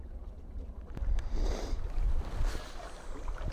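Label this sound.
wind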